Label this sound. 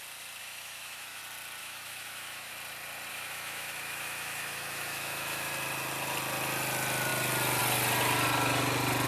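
ATV engine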